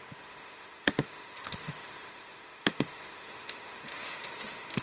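A few separate computer clicks, some in quick pairs, then a short run of typing on a computer keyboard in the last second or so.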